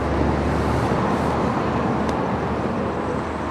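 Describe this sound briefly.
City street traffic noise.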